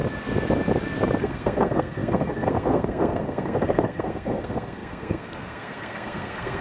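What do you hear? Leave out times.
Airliner engines running.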